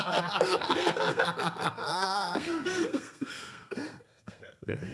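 A man laughing loudly, dying down after about three seconds.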